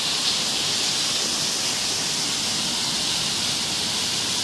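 A steady, even high hiss of background noise, with no distinct knock or click standing out.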